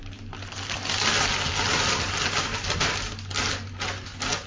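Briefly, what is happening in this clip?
Plastic packaging of a bag of casserole vegetables crinkling and rustling as it is handled and emptied.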